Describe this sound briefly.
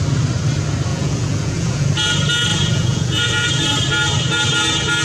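A steady low rumble of engine or traffic noise.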